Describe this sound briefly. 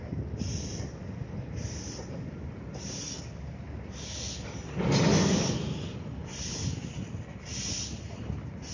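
Slow-moving string of bulkhead flatcars rolling on yard track.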